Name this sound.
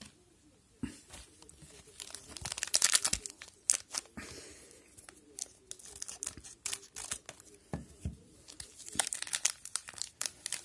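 card pack wrapper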